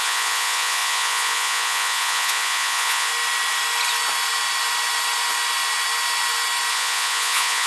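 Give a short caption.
After a brief silence, the servo motors of a Stäubli industrial robot arm whine, the pitch rising and falling as the arm swings, over a steady machine hum.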